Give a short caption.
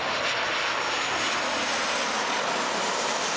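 Boeing 737-700 airliner on landing approach passing low overhead, its CFM56-7B turbofan engines making a loud, steady jet noise.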